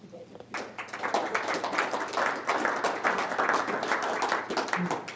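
Audience applause with many hands clapping. It starts faintly, swells about half a second in, and dies away near the end.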